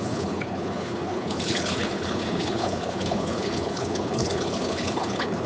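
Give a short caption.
Old fuel pouring in a thin stream from a chainsaw's fuel tank into a glass measuring cup, trickling and splashing.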